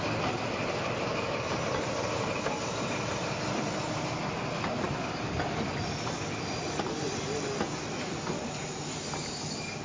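High Speed Train with a Class 43 diesel power car and its coaches rolling slowly past, the engine running steadily under the sound of the wheels on the track, with a few light clicks over the rail joints.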